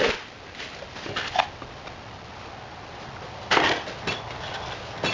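Backing sand being scooped and dumped into a wooden moulding box, heard as about four short, gritty thuds. The loudest comes about three and a half seconds in.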